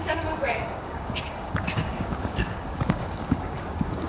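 Hoofbeats of a horse cantering on the sand footing of an arena: soft, uneven thuds as it passes close by. A faint voice is heard in the first second.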